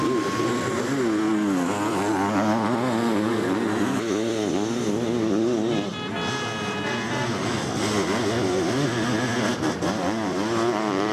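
Sidecar motocross outfits racing, their engines revving up and easing off over and over as they take the corners, with more than one engine heard at once.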